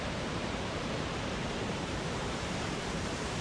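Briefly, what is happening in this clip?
A waterfall in full flow heard up close: heavy water pouring over rock ledges and churning into the pool below, a loud, steady rush.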